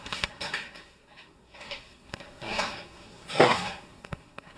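Wet mop swishing across a tile floor, with a few light knocks and clicks as it bumps against chair legs and cabinet bases; the loudest swish comes about three and a half seconds in.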